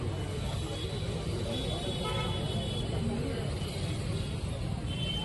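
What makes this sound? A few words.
traffic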